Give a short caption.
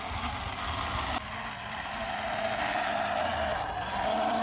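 A vehicle engine running with some revving.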